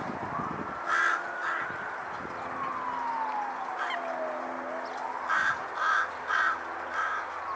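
Carrion crow cawing: two harsh caws a little over half a second in, then a run of four caws about half a second apart near the end.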